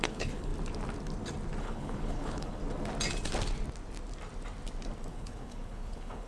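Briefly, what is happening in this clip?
Wood fire and embers crackling, with scattered sharp pops over a steady hiss.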